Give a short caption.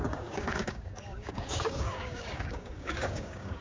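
Skateboard wheels rolling on the concrete of a skatepark bowl, a steady low rumble broken by many sharp clacks of the board hitting the concrete.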